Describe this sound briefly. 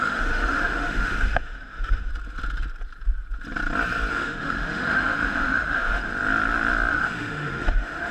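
KTM 250 SX-F single-cylinder four-stroke motocross engine revving hard, its pitch rising and falling with the throttle through the gears.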